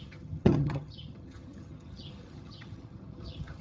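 A songbird calling outside with short, falling chirps repeated about every half second. About half a second in, a door shuts with a single heavy thunk.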